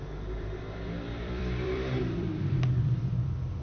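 A motor vehicle engine swelling and rising in pitch, loudest about three seconds in, then fading. Two short clicks sound near the end.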